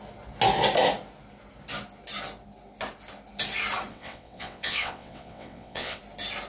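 A lid clatters as it comes off a kadhai, then a spoon scrapes and clinks against the pan in short, irregular strokes as the greens are stirred.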